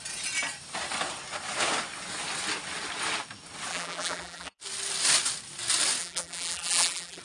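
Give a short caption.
Rustling of a plastic tarp being pulled and folded over a heap of chopped green forage.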